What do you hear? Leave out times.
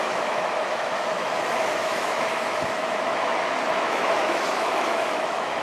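Electric commuter trains running into the station, a Tokyo Metro 9000 series with Mitsubishi IGBT-VVVF inverter alongside a Tobu 50070 series.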